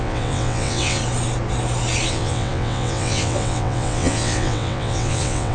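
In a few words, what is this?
knife sharpening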